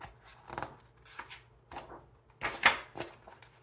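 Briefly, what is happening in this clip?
Close-up paper rustling and swishing as the thick pages of a large hardback book are turned and handled by hand.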